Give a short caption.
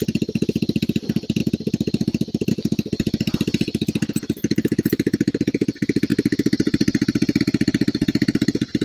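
Four-wheeler (ATV) engine idling steadily, a low, even, rapidly pulsing run.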